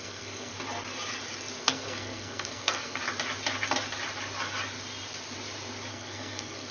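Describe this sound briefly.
Chopped onions sizzling as they fry in ghee in a nonstick pan.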